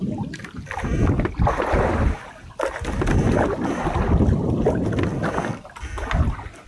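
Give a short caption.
Wind and water noise on a small fishing boat at sea, rising and falling irregularly, with a few scattered knocks.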